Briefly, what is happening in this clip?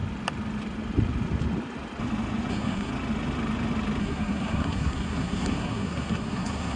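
Car tire crushing something brittle.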